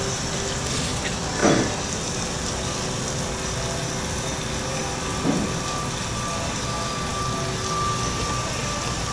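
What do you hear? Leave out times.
Steady rain-like hiss from an immersive rain installation's soundscape.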